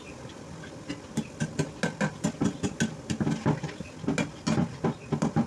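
Hot oil sizzling as dough balls deep-fry in an aluminium kadai, joined about half a second in by a rapid, irregular run of sharp clicks and taps as a slotted steel spoon stirs and turns the balls in the pan.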